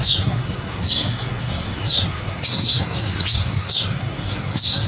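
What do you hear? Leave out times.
A flock of house sparrows chirping.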